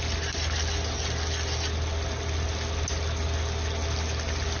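Pork in bagoong sauce with vinegar simmering and sizzling in a metal wok, a steady soft hiss with a few light clicks, the sharpest about three seconds in.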